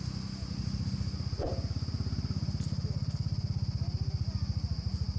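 A small engine running with a fast, even chug that gets louder from about two seconds in, over a steady high-pitched drone, with one sharp click about one and a half seconds in.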